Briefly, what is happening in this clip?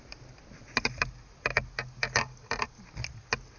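Irregular knocks and clatter of hands and gear moving about in a canoe, over a steady low hum.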